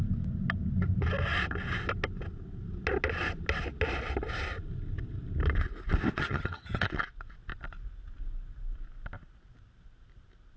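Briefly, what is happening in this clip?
Car driving over sand, heard from inside the cabin: a steady low rumble of tyres and running gear with irregular scraping and rattling.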